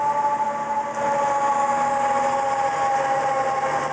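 Fire engine's mechanical siren winding down, its pitch falling slowly and steadily, with the truck's engine running underneath.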